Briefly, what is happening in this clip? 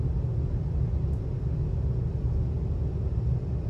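Cabin noise inside a Taiwan High Speed Rail 700T train running into a station: a steady deep rumble from the running gear with a faint steady hum above it.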